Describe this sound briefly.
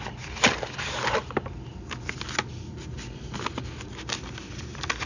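Hands handling CD packaging and a clear plastic disc sleeve.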